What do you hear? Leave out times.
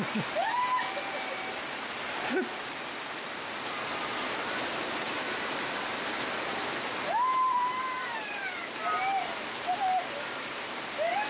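Steady rain falling on grass, a concrete path and a roof, water running off the roof edge. A few short high-pitched calls sound over it.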